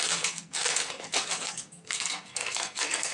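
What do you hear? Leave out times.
Clear plastic jewellery packet crinkling as it is opened and handled: a dense run of rustles and crackles with a few short lulls.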